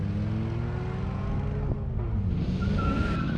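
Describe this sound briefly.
Pontiac Firebird and Trans Am muscle cars accelerating hard off a drag-strip start line one after another: engines revving with rising pitch and tyres squealing in high, steady screeches.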